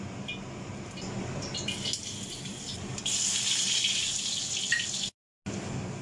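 Garlic sizzling in hot oil in a wok. A light crackle of the heating oil builds into a loud, steady sizzle about three seconds in, which cuts off abruptly about two seconds later. A steady fan hum runs underneath.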